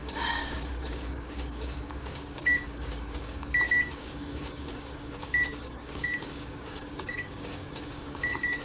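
Konica Minolta bizhub C353 copier's touch panel giving short high beeps as its screen buttons are pressed, about ten beeps, some in quick pairs, over a low steady hum.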